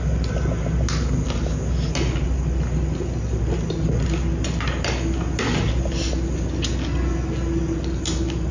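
Metal spoon clinking and scraping against a dinner plate of noodles, several sharp clinks spread apart, over a steady low hum.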